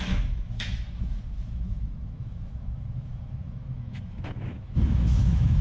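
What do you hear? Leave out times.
Steady low drone of the Starlite Pioneer ferry's engines, heard through the ship's structure.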